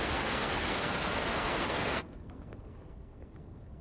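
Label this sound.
wind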